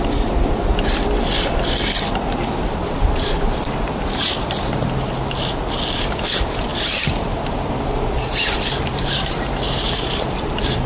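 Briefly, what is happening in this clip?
Small RC crawler working over roots and moss: scratchy rubbing and scraping of its tyres and chassis on bark and ground.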